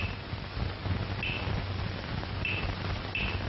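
Four short, sharp clicks at uneven intervals over a faint steady low hum and hiss.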